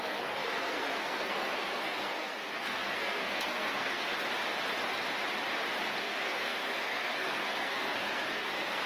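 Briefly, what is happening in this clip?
Steady rain from a heavy drizzle, an even hiss that does not let up.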